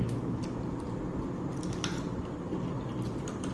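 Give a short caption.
Close-up eating sounds of a rice and fish curry meal: wet squishing and chewing with scattered small clicks, over a steady low hum.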